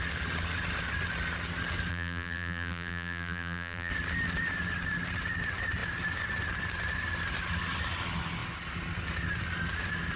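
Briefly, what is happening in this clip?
Scooter engine running steadily at road speed with a wavering whine, over road and wind noise.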